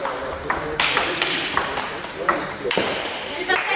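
Table tennis ball hit back and forth in a rally: a run of sharp clicks of the celluloid ball on the paddles and table at an irregular pace.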